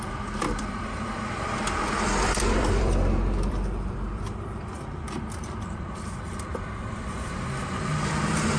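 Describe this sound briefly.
Clicks and knocks of a car's plastic dash trim being pried and pulled loose.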